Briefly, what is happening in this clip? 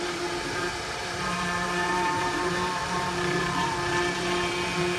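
Spindle motors of a 5-axis CNC router running as they carve polystyrene foam.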